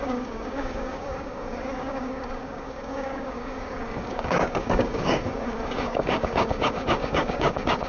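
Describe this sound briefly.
Honeybees humming steadily around an open hive.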